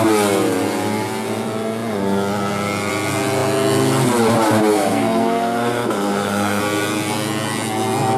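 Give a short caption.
Racing 150cc four-stroke underbone motorcycles running at high revs, several engines overlapping, their pitch sweeping down and back up several times as bikes brake and pass.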